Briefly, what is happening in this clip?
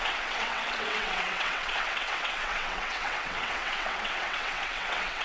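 Audience applauding steadily after a talk.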